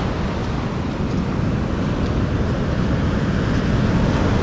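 Ocean surf breaking and washing on the beach, with wind buffeting the microphone as a steady low rumble.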